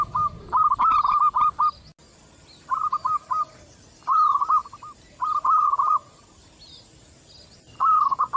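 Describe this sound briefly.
Zebra doves (local perkutut) cooing: repeated phrases of quick rolling notes, several birds calling back and forth with short pauses between phrases.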